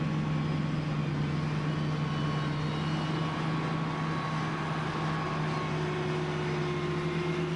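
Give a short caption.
John Deere 8320RT tracked tractor's 9-litre six-cylinder PowerTech diesel running steadily under load while pulling a plough through the field.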